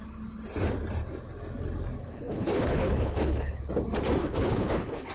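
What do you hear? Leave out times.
Automated side-loading garbage truck lifting a recycling bin with its hydraulic arm while its engine runs, with clanks as the arm grips and raises the bin.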